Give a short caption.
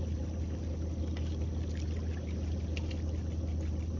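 Boat's outboard motor running slowly, a steady low drone, with occasional light clicks.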